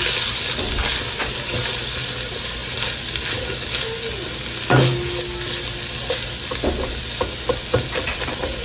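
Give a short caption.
Chopped carrots, peas and green onion sizzling in a nonstick wok as a silicone spatula stirs and turns them, with soft scraping and light ticks against the pan.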